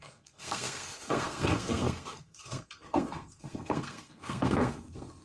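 Plastic wrapping and cardboard packaging rustling and crinkling as they are handled, in irregular bursts.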